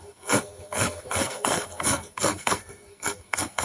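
A white pencil scratching across a dark drawing surface in short, quick sketching strokes, about three a second.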